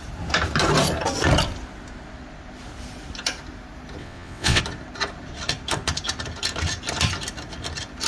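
Light clicks, knocks and scraping as a small switch and its wires are worked loose from the inverter's sheet-metal front panel. There are sharper knocks about three and a half and four and a half seconds in, then a run of quick irregular clicks.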